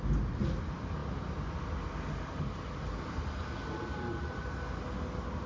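Tram running on its rails: a steady low rumble, with a faint high tone coming in about halfway through.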